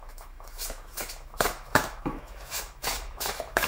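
A deck of tarot cards being shuffled and handled in the hands: a string of faint, irregular card snaps and flicks.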